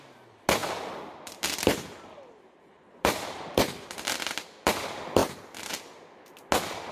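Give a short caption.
Competition Fireworks' Grape Soda multi-shot firework cake firing: about a dozen sharp reports in irregular succession, each trailed by a fading hiss.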